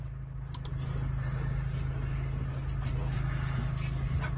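Light clicks and handling noises from the screws and parts of a folding knife being worked by hand, over a steady low hum. A brief, louder sound with a pitch to it near the end.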